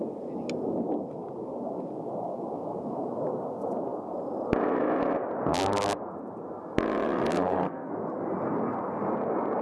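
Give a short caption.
A-10 Thunderbolt II's twin TF34 turbofan engines rumbling as the jet flies low past.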